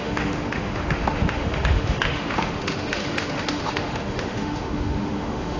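Quick, irregular footsteps of a tennis player's shoes on a hard court, tailing off about four seconds in, over a faint steady hum.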